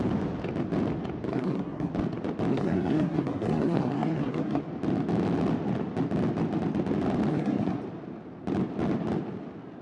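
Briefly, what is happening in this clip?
A fireworks display: aerial shells bursting in a dense, rapid barrage of bangs and crackle.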